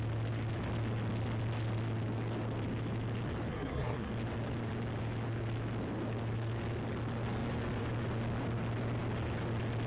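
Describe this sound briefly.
Dynam Super Cub RC plane's electric motor and propeller heard from a camera on the airframe in flight.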